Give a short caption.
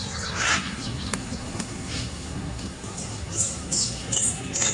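Birds calling.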